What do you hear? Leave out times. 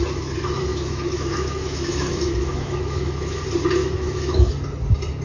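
Water running from a bathroom tap into a ceramic vessel sink, a steady splashing hiss.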